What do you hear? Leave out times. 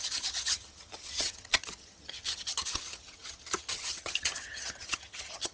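Ink applicator rubbed against the edges of a paper piece to ink and distress them.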